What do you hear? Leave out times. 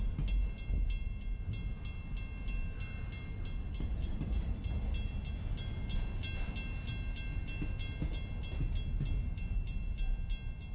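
Double-stack container freight cars rolling past: steel wheels rumbling and clattering over the rail joints. A rapid, steady metallic ringing sits on top, typical of a grade-crossing bell.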